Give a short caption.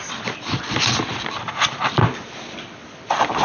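Close scratching and rubbing as a child paints with a brush at a tabletop and handles the cups, with several sharp knocks.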